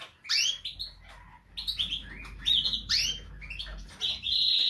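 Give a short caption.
Caged canaries chirping and calling: many short, high chirps that sweep up and down.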